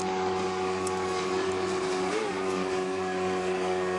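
A loud, steady motor drone holding one pitch, with a brief wobble in pitch about two and a half seconds in.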